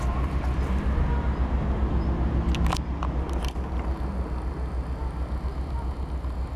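Outdoor ambience: a steady low rumble with a few sharp clicks, the loudest about two and a half seconds in.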